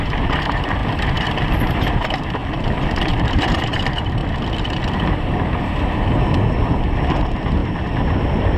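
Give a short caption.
Mountain bike rolling fast over dirt singletrack: a steady rumble of tyres on the trail with the frame and parts rattling over bumps, mixed with wind noise on the microphone.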